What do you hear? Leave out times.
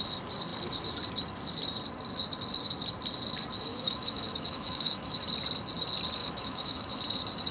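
Insects trilling steadily at one high pitch, with brief breaks now and then.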